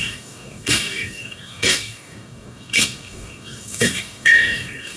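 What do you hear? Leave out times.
Machete chopping through dry brush and branches.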